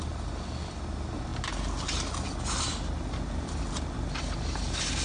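Low, steady hum of an idling car engine heard inside the cabin, with a few faint clicks from chewing and handling a sandwich.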